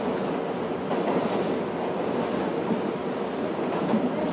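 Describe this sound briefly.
R62A subway train running through a tunnel, heard from the front car: steady wheel and track noise.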